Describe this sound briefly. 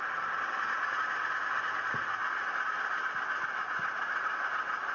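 HO scale model diesel locomotive running slowly with a steady hum, a few light clicks along the way.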